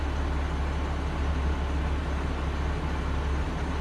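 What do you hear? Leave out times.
A CSX freight train's hopper and tank cars roll steadily past a grade crossing. The train is heard from inside a stopped vehicle's cab, over a strong low engine hum.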